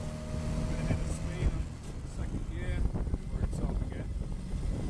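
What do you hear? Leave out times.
1924 Bullnose Morris Cowley's four-cylinder side-valve engine pulling away from a stop, with the whine of its straight-cut gearbox's intermediate gears. A short rising whine comes first.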